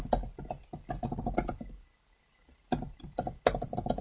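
Typing on a computer keyboard: a run of quick keystrokes, a pause of almost a second about halfway through, then more keystrokes.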